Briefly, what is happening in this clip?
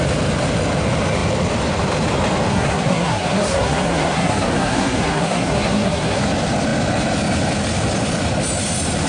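Freight cars of a mixed manifest train rolling steadily over a steel girder bridge: continuous steel wheel-on-rail noise from the passing boxcars and tank cars.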